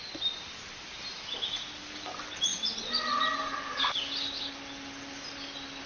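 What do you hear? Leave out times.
Birds chirping and calling again and again over a faint steady hiss, with a few light clicks.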